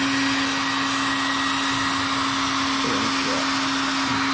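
Handheld hair dryer running steadily on its blower, a constant hum under a rushing hiss of air. It is being used to heat the vinyl decal so the bubbles under it flatten out.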